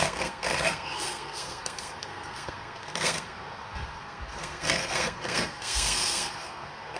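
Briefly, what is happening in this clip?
Keen #3 edge beveler shaving the edge of a veg-tan leather belt strap: a series of short scraping strokes at an uneven pace.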